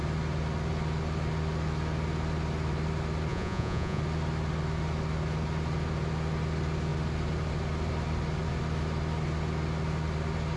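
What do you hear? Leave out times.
Cessna 162 Skycatcher's four-cylinder Continental O-200 engine and propeller running steadily in flight, heard inside the cabin as a loud, even drone with a low hum and rushing wind noise.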